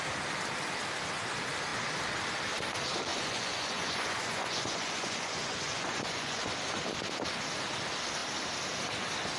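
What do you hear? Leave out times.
Heavy rain falling steadily on leaves and ground, with runoff water pouring from a roof edge and splashing onto the ground. A few sharp taps stand out in the later part.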